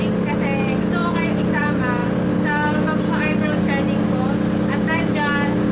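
A loud, steady low mechanical hum runs throughout, with a woman talking over it.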